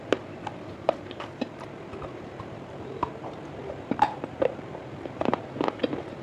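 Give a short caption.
Baked clay pipe being bitten and chewed close to the microphone: irregular sharp crunches and snaps, sometimes several in quick succession, over a steady hiss.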